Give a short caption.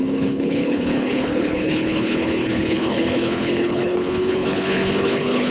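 Street stock race car's engine at racing speed, heard from inside the cockpit.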